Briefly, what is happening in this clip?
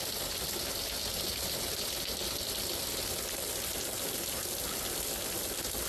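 Heavy thunderstorm rain pouring steadily, a dense patter of drops striking hard surfaces and pooled water.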